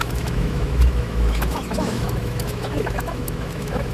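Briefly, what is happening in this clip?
Light scraping and scattered small clicks of a razor blade worked along the edge of an LCD panel's glass and plastic frame.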